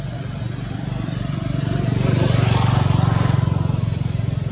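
A motor vehicle passing by, its engine hum and road noise growing louder to a peak about three seconds in and then fading.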